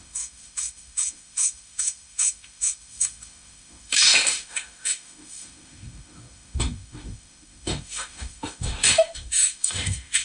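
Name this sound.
scissors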